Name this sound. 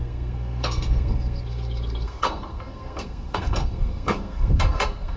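ratchet spanner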